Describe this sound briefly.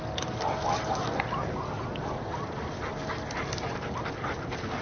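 German Shepherd dogs whining softly.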